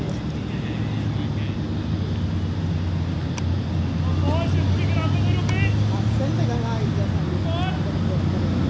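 Steady low engine hum from a motor vehicle, slowly growing louder, with short high calls over it from about halfway.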